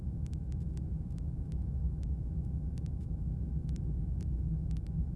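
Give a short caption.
Steady low rumble of an aircraft in flight.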